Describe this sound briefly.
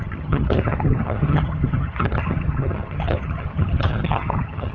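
Kayak being paddled: repeated paddle strokes splashing and dripping, with water running along the hull.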